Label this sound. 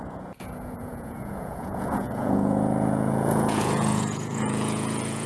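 car engine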